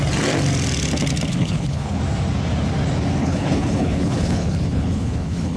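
Motorcycle engines running with a steady low exhaust note, with a few sharp clicks from about a half to one and a half seconds in.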